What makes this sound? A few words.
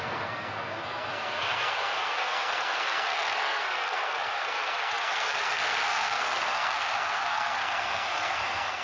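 crowd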